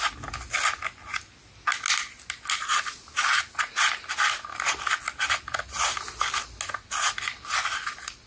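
L-shaped hex key turning the screws in the metal CO2 cartridge housing of a Crosman DPMS SBR BB rifle to loosen them: an irregular run of small clicks and scratches of metal on metal.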